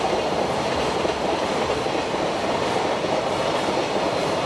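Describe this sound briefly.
Freight trains passing over slab track, with a continuous rumble and clatter of wheels on the rail joints.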